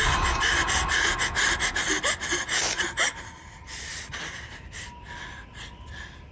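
A person gasping and panting in quick, ragged breaths, loud at first, dropping about three and a half seconds in to softer, slower breaths.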